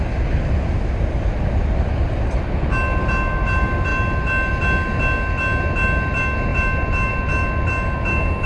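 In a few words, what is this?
crossing bell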